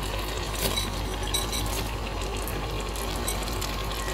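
Tomato and cream sauce simmering in a pan, with a few light clicks as grated parmesan is tipped in from a bowl.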